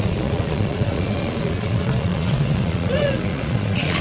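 Steady low engine drone of a vehicle running nearby, with a short high call about three seconds in and a sharp, loud high-pitched squeal at the very end.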